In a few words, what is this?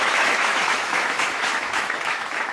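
camera shutter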